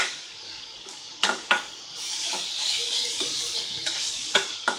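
Grated carrot being stir-fried in oil in a stainless steel kadai: a spatula scrapes and clinks against the pan five times, the loudest right at the start, over a steady sizzle that grows louder about two seconds in.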